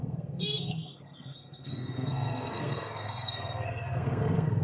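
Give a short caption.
Street traffic: a motor vehicle engine, likely a motorcycle, running close by with a steady low rumble.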